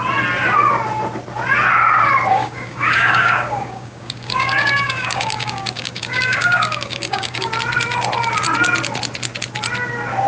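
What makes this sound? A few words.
cat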